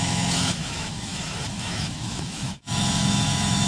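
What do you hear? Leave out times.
Small electric motor and circular blade of a homemade mini table saw: a couple of clicks.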